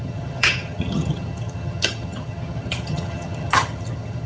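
Mouth smacks while eating crab from a seafood boil: three sharp smacks about a second and a half apart, the last the loudest.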